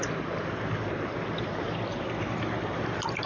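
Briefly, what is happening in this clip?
Small waves lapping and trickling among shoreline rocks.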